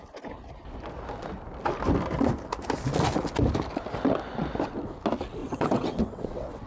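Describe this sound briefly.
A cardboard bike box being opened and its packaging handled: irregular knocks and clatters with rustling in between.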